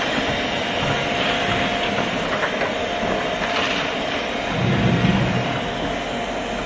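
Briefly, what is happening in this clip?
Five-colour pad printing machine with extractor running: a steady hiss of compressed air and machinery, with a faint steady hum and irregular pneumatic clicks and clacks.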